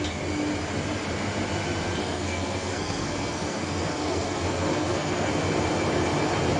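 Teka front-loading washing machine running, a steady motor hum with a whooshing drum and water noise that slowly grows louder.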